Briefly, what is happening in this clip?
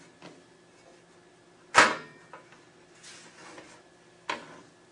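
Sheet-metal cover of a DVR being worked loose and lifted off its chassis: scattered light clicks and knocks of metal.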